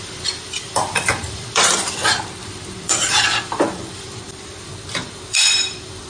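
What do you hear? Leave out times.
Slotted steel spatula stirring and scraping potato-and-pea filling in a nonstick kadai.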